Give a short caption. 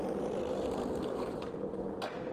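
Skateboard wheels rolling steadily over paving bricks and concrete.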